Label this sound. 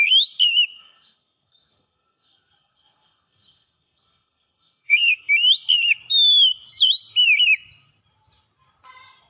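magpie-robin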